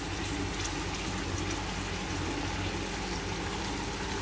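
Chicken pieces and yogurt cooking in a pot, a steady bubbling sizzle.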